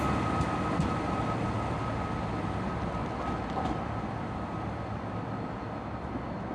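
Northern Ireland Railways diesel multiple unit running away down the line, its noise fading steadily as it recedes. A thin steady whine runs through it, and there is a single click about half a second in.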